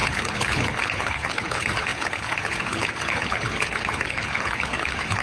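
Football supporters in a stadium's stands applauding: a scattering of many separate, sharp hand claps.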